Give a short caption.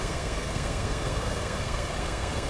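Steady hiss with a low rumble beneath it, unchanging throughout, with no distinct knocks or voices standing out.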